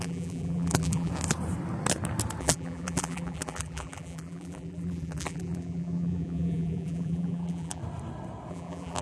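Handling noise from a phone being moved around: scattered sharp clicks and rubbing over a steady low hum. No notes are played on the guitar.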